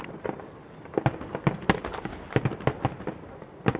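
Fireworks display: aerial shells bursting in quick, irregular succession, many sharp bangs, several a second at times.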